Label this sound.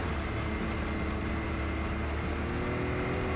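UTV engine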